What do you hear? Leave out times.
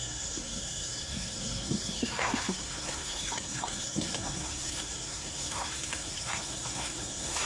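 Hands and bare feet splashing and squelching in shallow muddy water, in scattered small splashes and knocks, over a steady high hiss.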